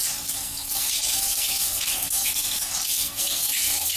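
Tap water running onto long hair and splashing, the splashing surging and easing unevenly as hands rub and squeeze the hair to rinse out henna.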